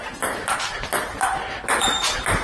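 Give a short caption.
Table tennis ball being hit back and forth, sharp clicks off the paddles and the table in quick succession.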